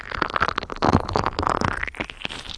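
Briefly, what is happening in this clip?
Close-up ASMR scratching and rubbing on the microphone.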